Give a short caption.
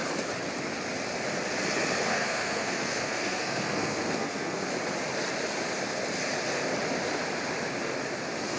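Strong wind blowing across the microphone, mixed with the wash of choppy waves, as a steady rushing noise.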